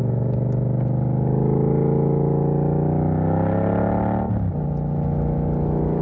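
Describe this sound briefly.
Yamaha MT-07's parallel-twin engine running through an exhaust with the dB killer removed. It slows off the throttle.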